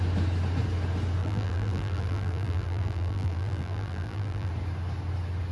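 MBTA commuter rail train pulling away from the platform: a steady low rumble of the train, with its diesel locomotive drone, that eases off slightly as the train recedes.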